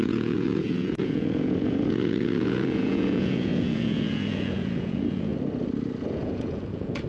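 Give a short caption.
Motorcycle engine running under way, its pitch rising and falling again and again as the throttle opens and closes.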